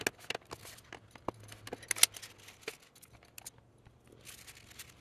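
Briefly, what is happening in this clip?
Scattered light clicks and taps of hands working a wood-glue squeeze bottle and seating small metal fittings into slots in a wooden rail, over a low steady hum.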